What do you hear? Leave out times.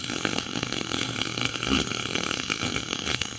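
Electric arc welding.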